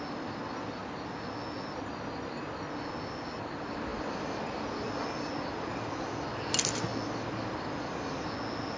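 A coin dropped into a hanging stone offering dish already holding coins: a brief, sharp double metallic clink about six and a half seconds in. Behind it, insects chirp steadily.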